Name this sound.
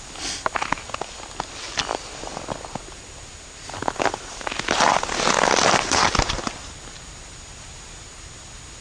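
footsteps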